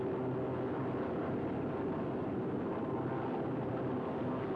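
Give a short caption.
Westland Sea King helicopter hovering low over the water, its rotor and engines running steadily and loudly.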